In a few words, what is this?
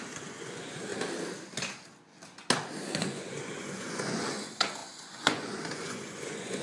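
wheels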